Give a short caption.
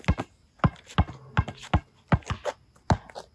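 A basketball being dribbled on a court.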